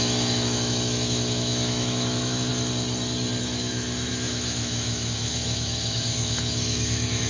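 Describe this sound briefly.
Engine-driven orchard spray pump running steadily under load, an even mechanical drone with a constant pitch.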